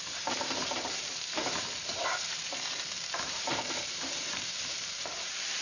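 Sliced mushrooms, bell peppers and leek frying in olive oil in a very hot wok, a steady sizzle, while a wooden spoon stirs and scrapes through them in strokes about every half second to a second.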